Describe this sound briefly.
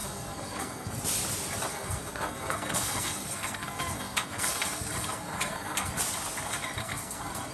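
Automatic aerosol can filling line running: empty tinplate cans clatter and clink along a stainless slat-chain conveyor over a steady machine noise.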